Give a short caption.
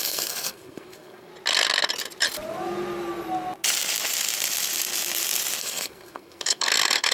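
Stick-welding arc from a 3/32-inch 7018 electrode at about 100 amps, crackling and hissing in several stretches broken by short louder bursts.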